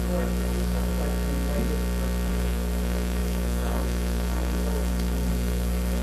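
Steady electrical mains hum on the sound system, with faint off-microphone voices now and then.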